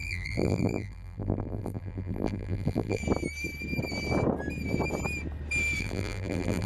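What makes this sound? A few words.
engine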